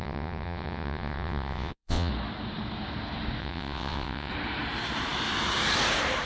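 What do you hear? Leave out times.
Steady roadside traffic noise with a low wind rumble on the microphone.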